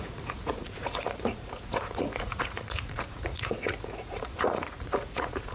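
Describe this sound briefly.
Close-miked chewing of soft, chewy injeolmi rice cake with a cream cheese filling: irregular wet, sticky mouth sounds and small clicks as the cake is bitten and chewed.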